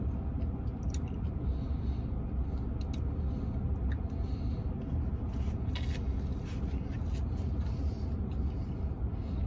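A man chewing and biting into a grilled cheese sandwich, with a few faint short clicks, the clearest about five and a half seconds in, over a steady low rumble inside a vehicle's cabin.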